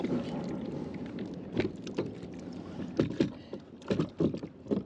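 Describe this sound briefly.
Irregular knocks and clunks of a Reel Yaks two-piece fishing kayak's pedal fin drive being pulled from its hull well and seated again the other way round, its pedals having driven the boat backwards.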